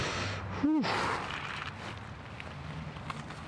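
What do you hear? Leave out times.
Outdoor background with a low steady hum and stretches of wind noise on the microphone.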